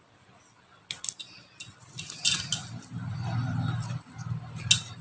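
Beads clicking against each other as a beaded piece is handled, a few sharp clicks over a low rumble of handling noise from about two to five seconds in.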